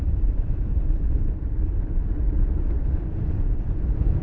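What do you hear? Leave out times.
Wind buffeting a bicycle-mounted action camera's microphone while riding on asphalt: a loud, steady low rumble with the faint hum of the tyres on the road.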